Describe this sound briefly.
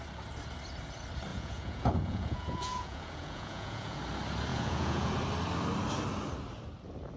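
New Way Sidewinder automated side-loader garbage truck on a Peterbilt chassis, its diesel engine running while the arm sets the emptied cart back down.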